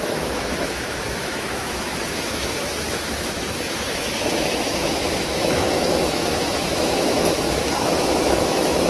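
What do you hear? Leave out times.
Electric motors and gearboxes of scale RC crawler trucks whining as they crawl over rock and through mud and shallow water.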